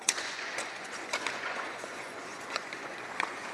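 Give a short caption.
Ice hockey play close to the net: skates scraping and carving on the ice, with several sharp clacks of sticks and puck, and players' voices.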